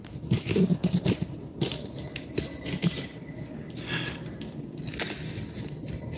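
Scattered knocks and clicks, a quick run of them about half a second in and a few more later, over a faint steady high whine.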